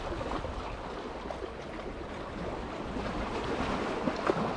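Steady rush of wind and choppy water lapping, with wind buffeting the microphone.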